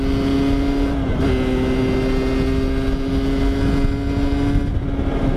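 Rieju MRT 50's two-stroke single-cylinder engine with its derestricted stock exhaust, running at a steady cruising speed, its pitch dipping briefly about one and a half seconds in before holding steady again. Wind rumbles on the microphone underneath.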